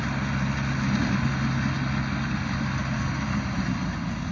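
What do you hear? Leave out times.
Diesel farm tractor engine running steadily under load while its rear rotary tiller churns the soil.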